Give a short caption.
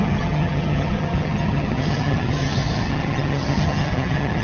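Sydney Trains electric train accelerating: its traction motors whine in several tones that climb steadily in pitch, over the steady rumble of the train running on the rails.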